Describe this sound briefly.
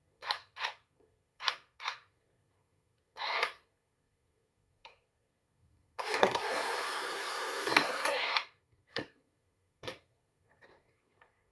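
Polaroid SLR680 instant camera working: several short mechanical clicks, mostly in pairs.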